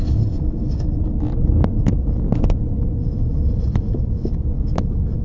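Guinea pigs eating from a plastic cup: faint scratchy chewing and rustling, with about half a dozen sharp plastic clicks and taps as they bump and bite at the cup. The loudest click comes a little past the middle.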